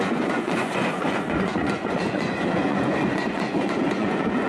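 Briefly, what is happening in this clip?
Rake of passenger coaches rolling past at speed: a loud, steady rumble of wheels on rail with rapid clicks as the wheels pass over rail joints.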